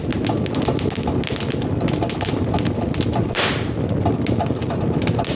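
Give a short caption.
Wood fire crackling in a fireplace insert: quiet, irregular sharp pops and snaps.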